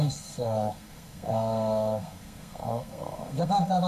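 A man's speech: a news anchor reading in Nepali, with halting phrases and a long held vowel about one and a half seconds in. A faint steady high whine sits underneath.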